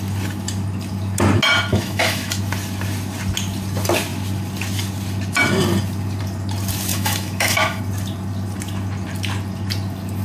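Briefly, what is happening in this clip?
Metal spoon and dishes clinking and knocking on a glass tabletop during a meal: a few scattered sharp knocks.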